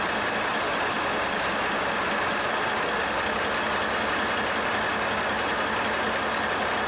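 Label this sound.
diesel engine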